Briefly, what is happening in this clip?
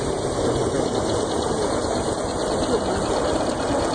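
Steam engine driving a sawmill, running steadily with a rapid, even beat while the circular saw blade spins up with no log in it.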